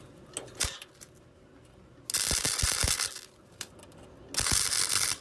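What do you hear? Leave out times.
Welder laying short tack welds on a steel body seam.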